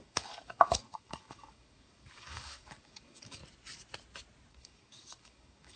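Hands working modelling dough and a plastic Play-Doh tub: scattered small clicks and taps of plastic, the loudest about a second in, with a short soft tearing rustle of the dough about two and a half seconds in.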